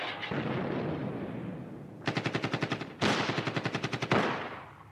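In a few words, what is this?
gunfire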